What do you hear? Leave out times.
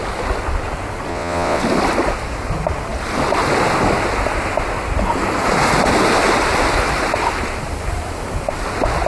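Beach ambience: small waves washing on the sand shore in slow swells, with wind rumbling on the microphone. Short faint high ticks are scattered throughout.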